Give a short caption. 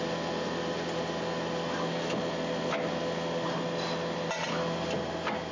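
CNC turret lathe at work on bar stock, turning, drilling and parting off.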